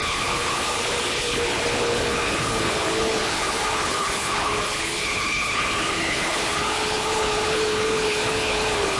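Drift cars' engines held at high revs while the cars slide with their rear tyres spinning in smoke. The engine note is steady with a slight waver in pitch, over a continuous hiss of tyre noise.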